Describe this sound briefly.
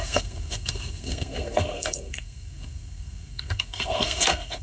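Close-miked clicks, taps and crinkles as a box of planet-shaped chocolates is handled and a chocolate sphere is taken out of its plastic tray.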